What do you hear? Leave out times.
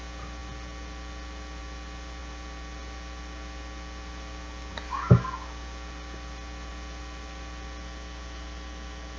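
Steady electrical mains hum.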